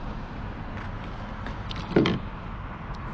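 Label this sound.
ratchet wrench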